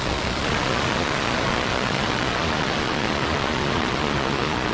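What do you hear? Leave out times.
Waterfall rushing: a loud, steady, even roar of falling water.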